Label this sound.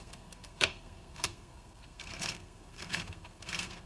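plastic toy parts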